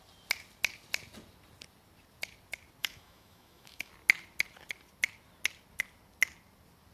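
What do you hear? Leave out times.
A person making sharp clicks to draw the border collie puppies' attention.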